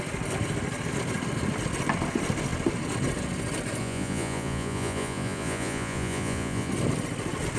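Fishing boat's engine running steadily, with sea water washing against the hull.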